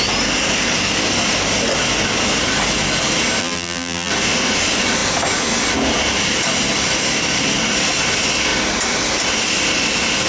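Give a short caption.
Steady rushing, hiss-like background noise, like a running fan or machine, with a few faint clicks.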